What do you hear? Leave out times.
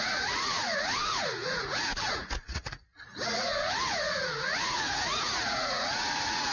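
GEPRC CineLog35 cinewhoop's motors and ducted propellers whining, the pitch swinging up and down quickly with the throttle.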